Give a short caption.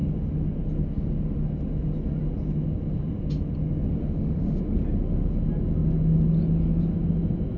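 Airbus A321-211's CFM56 jet engines spooling up to takeoff thrust, heard inside the cabin: a low rumble.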